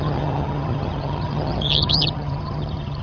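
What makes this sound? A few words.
bird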